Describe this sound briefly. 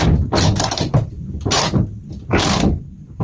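Socket ratchet wrench tightening a nut on a bolt through a boat transom.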